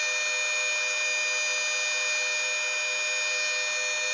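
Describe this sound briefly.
Several trim routers, including a Kobalt, a Makita and a Bauer, running side by side with no load. Together they make a steady, high multi-tone whine that does not change.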